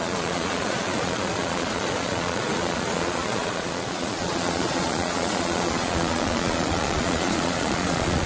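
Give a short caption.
Waterfall pouring down a rock face into a pool: a steady, full rush of falling water.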